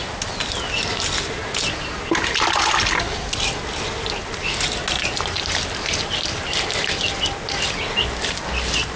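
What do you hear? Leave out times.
Hands smoothing wet mud over a freshly built mud stove: soft wet smearing and patting.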